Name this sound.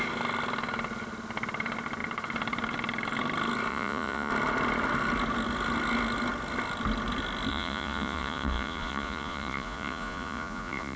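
motorcycle engine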